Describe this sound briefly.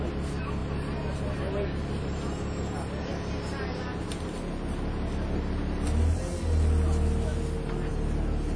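Dennis Trident 2 double-decker bus's diesel engine and drivetrain heard from inside the passenger saloon, running steadily as the bus drives along.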